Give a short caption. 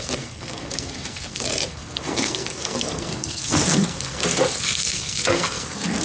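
Water from a garden hose spraying and splashing onto a car's body panels, the hiss and splatter swelling and fading as the stream is moved over the car.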